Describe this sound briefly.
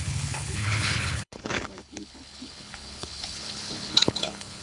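Onion and green chili slices sizzling in hot oil in an iron kadai, with a steel slotted spatula scraping and clicking against the pan as they are stirred.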